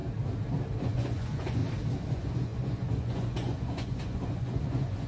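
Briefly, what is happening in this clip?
Passenger train running along the track, heard from an open carriage doorway: a steady low rumble of wheels on rail.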